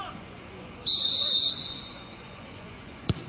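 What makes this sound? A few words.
whistle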